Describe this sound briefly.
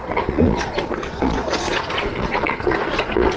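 Close-miked eating: irregular wet chewing and lip-smacking, with scattered clicks and squishes, as rice and fish curry are eaten by hand.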